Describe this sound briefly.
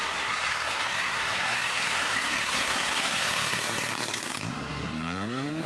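Renault Clio Rally4 rally car at full throttle as it passes and pulls away. The engine first gives a rough, noisy blare.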